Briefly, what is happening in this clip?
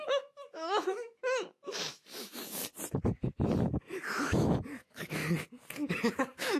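A person laughing wildly in short voiced bursts.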